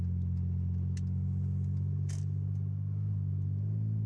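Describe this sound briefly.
Supercharged 3800 Series II (L67) V6 of a 2001 Pontiac Grand Prix GTP heard from inside the cabin while driving, through a 3-inch ZZP exhaust with catted downpipe and no resonator. It is a steady low drone whose pitch steps up and down several times as engine speed changes.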